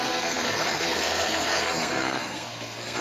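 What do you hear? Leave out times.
Motorcycle engine running hard.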